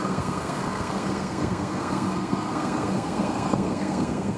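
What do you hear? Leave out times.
Comeng electric suburban trains running at a station platform: a steady electrical hum and whine over rolling noise.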